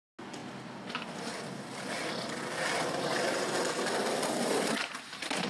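Skateboard wheels rolling over paving stones, growing steadily louder as the board approaches. Near the end come two sharp board clacks about half a second apart, the pop and impact of a trick.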